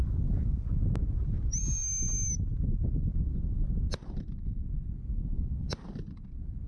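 Wind buffeting the microphone, with one long, high whistle blast from a handler's dog whistle about two seconds in. Then two shotgun shots about two seconds apart, near the four- and six-second marks. The sound cuts off suddenly just before the end.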